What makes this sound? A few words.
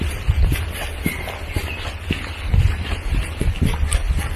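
wind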